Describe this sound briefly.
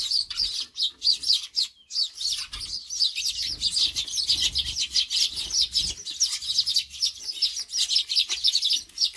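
A flock of Eurasian tree sparrows chirping constantly in a dense, overlapping chatter at a seed feeder, with wing flutters as birds fly in and out.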